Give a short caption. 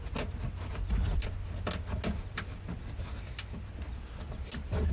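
Irregular clicks, taps and a few duller thumps from a Subaru BRZ's trunk trim liner being pressed back into place by hand and its plastic grommet clips pushed home. A steady low hum runs underneath.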